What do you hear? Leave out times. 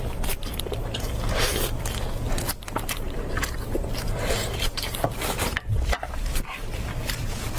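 Close-miked biting and gnawing on a grilled beef rib bone: teeth tearing and scraping meat off the bone with wet, crackling chewing.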